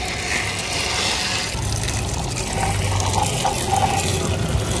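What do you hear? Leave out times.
A jet of water from a hose splashing over a toy tanker truck, a steady rush and spatter, with a low hum under it for much of the time.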